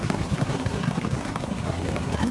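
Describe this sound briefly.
A herd of horses galloping through snow: a steady rumble of many hooves with a dense patter of hoof strikes.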